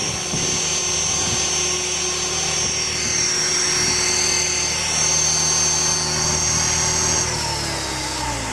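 Align T-Rex 500 radio-controlled helicopter hovering, with a steady high whine over the rotor noise. Near the end it sets down and the whine and rotor sound fall in pitch as the rotor spools down.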